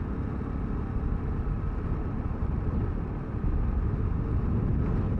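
Motorcycle under way on an open road, heard from the rider's seat: a steady low rumble of engine and wind noise.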